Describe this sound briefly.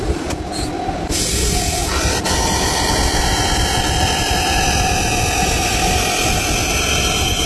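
Alloy wheel spinning on a diamond-cut wheel lathe while the cutting tool faces it, a steady machining noise.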